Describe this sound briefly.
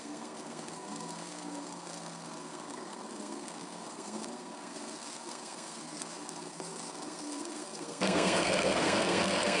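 Stick-welding arc crackling and sizzling steadily as the electrode burns.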